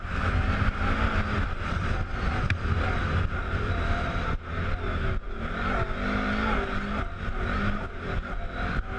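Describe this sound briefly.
ATV engine running under load, its pitch climbing and dropping again and again as the throttle opens and eases, over a steady rumble and wind and ride noise on the mounted camera.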